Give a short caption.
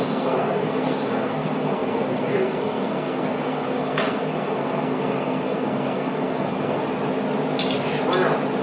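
Steady hum of a Traeger Junior pellet grill's fan running while it cooks, with a few light clicks of metal tongs on the grate.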